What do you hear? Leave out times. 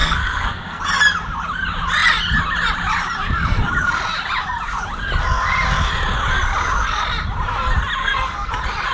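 A flock of yellow-headed parrots (Amazona oratrix) calling together, many loud overlapping calls at once, over a low rumble of wind on the microphone.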